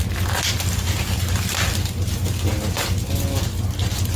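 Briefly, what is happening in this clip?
Sealed packaging of a baseball bat being pried open by hand: crinkling and rustling.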